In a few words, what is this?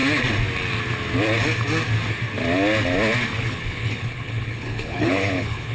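dirt bike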